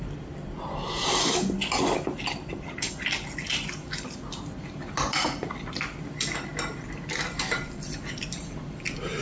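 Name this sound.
spoon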